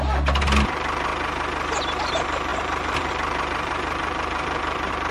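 Tractor engine running steadily with an even knocking beat. It is louder and deeper for the first second, then settles into a constant run.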